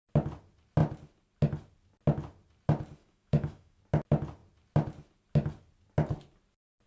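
A steady series of about a dozen dull thuds, roughly one every two-thirds of a second, each dying away quickly.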